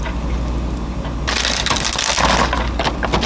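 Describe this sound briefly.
Chef's knife cutting green onions and onion on a wooden cutting board.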